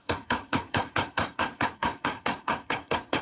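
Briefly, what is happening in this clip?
Mallet blows on a copper boiler plate clamped over a former in a vice, flanging its outer edge.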